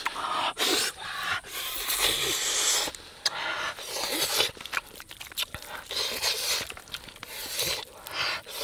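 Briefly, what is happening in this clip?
Wet squishing and rubbing of bare hands working a sticky spice paste into the skin of a raw whole chicken, in an irregular run of rasping strokes and little smacks.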